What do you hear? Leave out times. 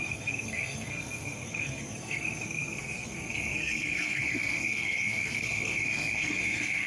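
Rotogravure printing machine running at speed, the printed film web travelling over its rollers: a steady high-pitched whirr with a fast, fine chatter over a low hum.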